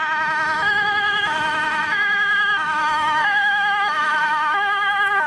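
Fire engine's two-tone siren alternating between a high and a low note about every two-thirds of a second, with the truck's engine running underneath. The truck draws close and passes right by near the end.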